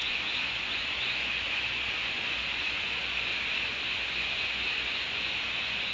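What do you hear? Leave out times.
Steady hiss of wet tropical forest ambience.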